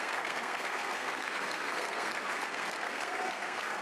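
Large audience applauding steadily, a dense patter of clapping, with a few voices calling out over it.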